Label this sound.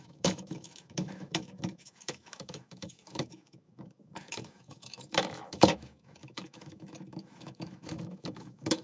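metal parts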